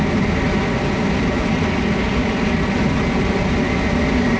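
N700-series Tokaido Shinkansen passing through the station at high speed: a steady, loud rush of air and wheel-on-rail noise as the train's cars stream past.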